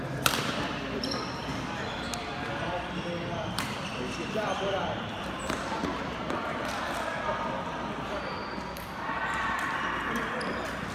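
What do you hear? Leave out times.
Badminton rally: sharp cracks of rackets striking the shuttlecock.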